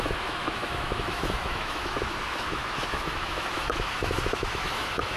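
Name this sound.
voices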